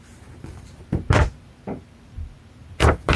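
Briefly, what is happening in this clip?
Paper instruction leaflet being handled and unfolded: a few short, crisp rustles and snaps of paper.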